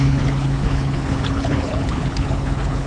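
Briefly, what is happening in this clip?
Small waves lapping and ticking against a concrete quay edge.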